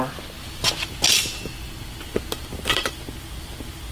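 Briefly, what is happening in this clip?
Scattered light knocks and taps as play balls are handled and set down on a vacuum former's table.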